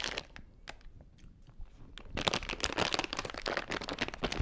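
Small plastic snack bag crinkling as it is opened and handled, mixed with crunching as a crunchy snack is bitten and chewed.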